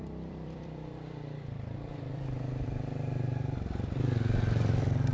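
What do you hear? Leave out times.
Motorbike engine running, getting steadily louder.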